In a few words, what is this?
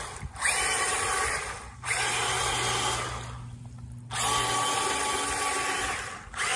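RC car motor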